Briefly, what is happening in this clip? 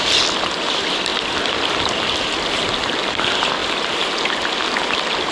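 River water flowing, a steady rushing hiss.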